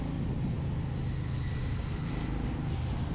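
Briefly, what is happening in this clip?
Suzuki Intruder cruiser motorcycle engine running steadily under way, heard from the rider's seat with wind rushing past the microphone.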